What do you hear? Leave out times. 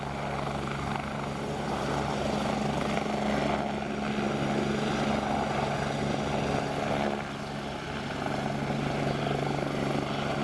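A 1994 BK-117 twin-turbine helicopter hovering low: a steady turbine whine under the rapid beat of its main rotor.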